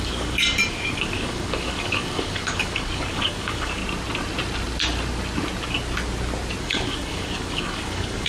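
Close-miked chewing of fried rice with soft, wet mouth clicks, broken by a few sharp clicks of a metal fork against the plate; the loudest comes about four and a half seconds in.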